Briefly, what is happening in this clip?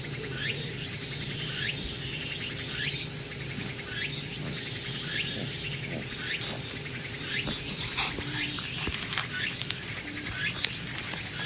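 Steady high-pitched insect chorus.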